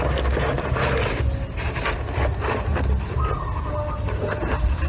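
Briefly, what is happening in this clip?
Dry straw rustling and crackling as chicken eggs are moved by hand from a plastic basin onto a straw nest in a wicker basket.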